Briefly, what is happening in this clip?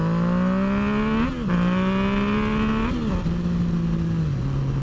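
Yamaha FZ-09's inline-three engine pulling away and accelerating.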